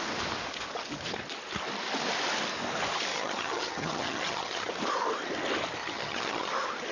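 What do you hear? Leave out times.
Lake water splashing as a man wades in, with wind buffeting the microphone.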